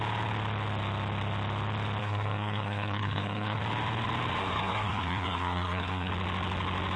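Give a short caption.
BMW R1200R's boxer twin engine running while riding, very loud and close, with heavy wind and road noise.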